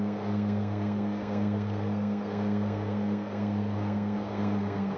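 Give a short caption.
BAe Jetstream 31's twin Garrett TPE331 turboprop engines and propellers droning in the cockpit on final approach, with a steady pulsing beat.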